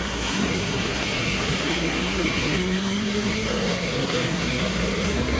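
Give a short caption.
Large Caterpillar wheel loader with a log grapple, its diesel engine running steadily under a load of logs.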